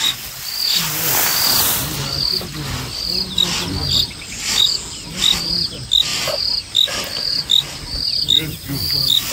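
Insect chirping, short high chirps at a steady rate of about one every three-quarters of a second, over faint low rumbles from the elephants greeting one another.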